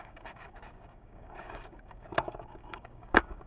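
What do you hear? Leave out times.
Rustling of clothing and handling noise as a pet climbs up onto a person, with a few sharp bumps.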